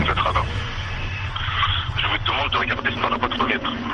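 A man's voice heard in a recorded telephone call, thin and narrow as through a phone line.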